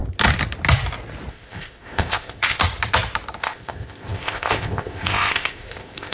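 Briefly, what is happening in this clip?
Dry dead wood cracking and snapping by hand, an irregular run of sharp cracks as a small dead tree is broken off and its dry twigs and branches snapped away.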